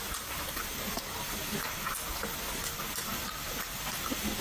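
Close-up mouth sounds of a person chewing braised pork rib meat: irregular short, wet clicks and lip smacks.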